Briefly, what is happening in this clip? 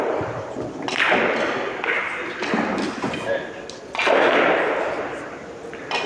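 Billiard balls clacking on nearby tables in a large hall: about a dozen sharp knocks at irregular intervals, each with a short echo. Faint voices underneath.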